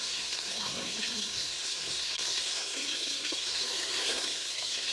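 Poa fish frying in hot oil in a wok over a wood-fired clay stove: a steady sizzling hiss, with a wooden spatula moving in the pan. Right at the start a short rising-then-falling call is heard over the sizzle.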